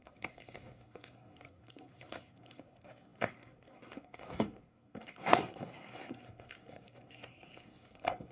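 Packing tape being peeled and pulled off a plastic toy box insert, with irregular crinkling and rustling of the packaging and scattered sharp clicks; the loudest crackle comes about five seconds in.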